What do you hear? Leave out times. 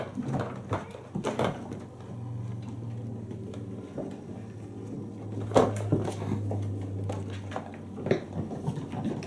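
Kittens batting a ball around a plastic circular track toy: irregular clicks, rattles and knocks of the ball and the plastic.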